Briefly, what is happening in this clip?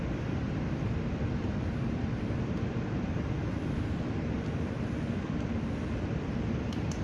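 Jewelry laser welding machine running.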